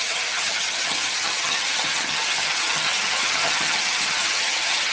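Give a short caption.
Small salted fish, still wet from washing, frying in hot oil with a loud, steady crackling sizzle.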